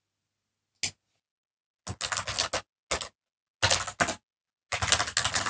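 Typing on a computer keyboard: a single click about a second in, then four short runs of keystrokes.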